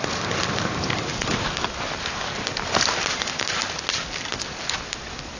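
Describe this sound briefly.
Freshly lit campfire of twigs, some of them wet, crackling.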